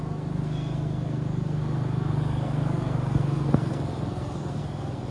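A motor engine running steadily in the background, a low even drone that grows a little louder toward the middle. Two sharp clicks sound close together a little past halfway.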